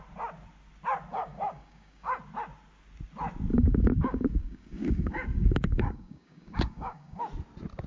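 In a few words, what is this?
dog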